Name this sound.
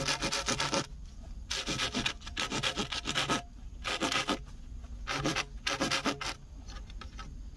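machete on bamboo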